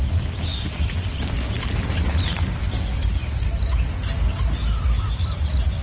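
Bicycle tyres rolling over dry bamboo leaves on a dirt path, a cluster of crackling clicks as the bike passes close about one and a half to two and a half seconds in, over a low rumble. Birds chirp in short high trills in the second half.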